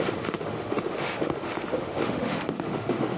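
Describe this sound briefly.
Aerial fireworks bursting in quick succession: a dense run of sharp bangs and crackles over a continuous rumble, with no let-up.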